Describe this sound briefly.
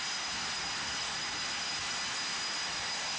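Boeing F/A-18's twin jet engines running close by, a loud steady roar with a high turbine whine.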